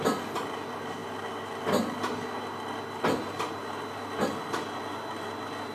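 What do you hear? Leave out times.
Shinohara 52 sheetfed offset printing press running.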